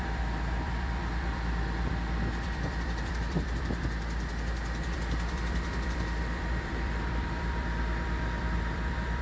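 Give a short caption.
River ferry's engine running with a steady low drone.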